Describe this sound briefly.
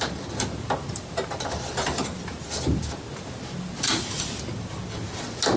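Scattered light knocks, taps and clicks at uneven intervals from things being handled.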